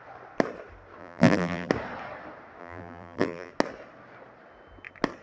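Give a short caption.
Fireworks display.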